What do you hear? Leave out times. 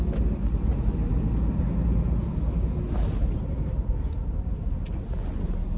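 Steady low rumble of engine and road noise heard inside a vehicle's cabin, with a few faint rustles as a coat brushes the phone.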